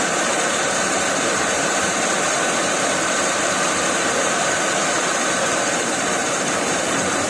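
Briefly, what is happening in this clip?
Metal lathe running under power.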